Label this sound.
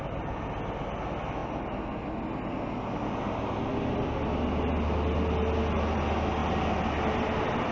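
diesel train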